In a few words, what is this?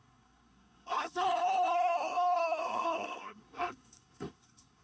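drill command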